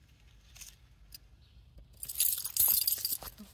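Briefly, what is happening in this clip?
Strawberry leaves and stems rustling and crackling as a hand parts the plants and picks berries.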